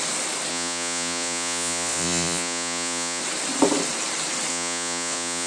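Steady sizzle of sausage slices and cauliflower frying in a pan, with a soft low bump about two seconds in and a short sharp knock about three and a half seconds in.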